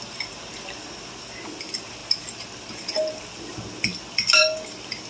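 Metal fork stirring a wet mixture in a glass casserole dish, giving a few light clinks against the glass. The loudest is a ringing clink about four and a half seconds in.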